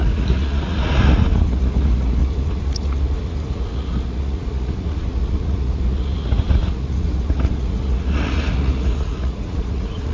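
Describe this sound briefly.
Wind buffeting an outdoor action-camera microphone as a steady low rumble, with occasional rustles and scrapes from the wearer's bag and movement as he walks.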